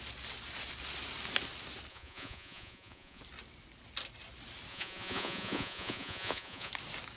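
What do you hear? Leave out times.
Clear plastic trash bags crinkling and rustling as gloved hands grab and shift them, in irregular bursts with a few sharper crackles.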